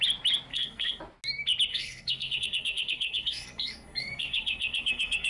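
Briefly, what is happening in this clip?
White-rumped shama (murai batu) singing.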